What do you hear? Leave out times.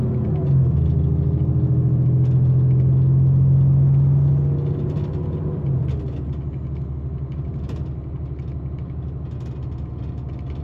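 Onboard sound of a 2008 VDL Bova Futura FHD120-365 coach's diesel engine and ZF gearbox, heard from inside the passenger cabin.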